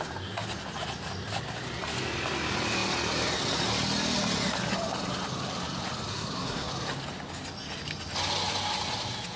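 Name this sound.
pressure washer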